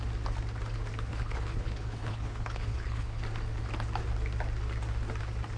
kyoto - scent of rain and honeyed old wood
Kyoto, Kyoto Prefecture, Japan, 31 October 2014, 20:21